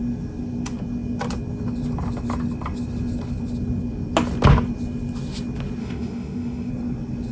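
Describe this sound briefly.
Scattered light clicks and taps of screws and a screwdriver being handled on a laptop's plastic base.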